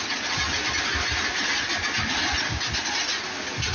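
Loaded freight train's open wagons rolling slowly past with brakes applied, steel wheels knocking and rumbling irregularly on the rails over a steady hiss.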